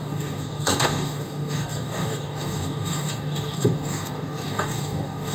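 Metal spoon mixing a mashed potato mixture in a bowl, with a sharp click of spoon against the bowl about half a second in and a smaller one about three and a half seconds in, over a low steady hum.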